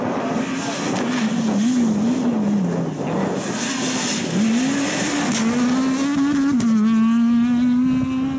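Renault Clio rally car's engine at full throttle. Its note rises and falls several times in quick succession with gear changes and lifts, drops off around two and a half seconds in, climbs again, and is held high and steady near the end. A burst of tyre noise comes on the loose surface about three and a half seconds in.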